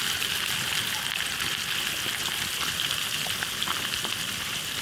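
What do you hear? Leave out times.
Food frying in a hot pan.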